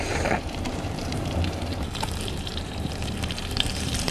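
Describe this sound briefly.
Sausages sizzling in a frying pan over an open wood fire.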